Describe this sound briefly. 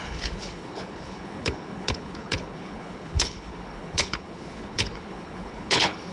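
Metal parts of a riding-lawnmower transmission clinking and knocking as it is put back together by hand, in scattered sharp strikes.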